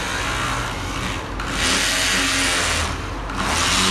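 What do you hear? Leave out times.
Oscillating multi-tool fitted with a rigid scraper blade, running with a steady buzz while the blade scrapes peeling enamel paint off the wood.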